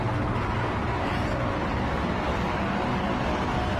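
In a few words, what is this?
background noise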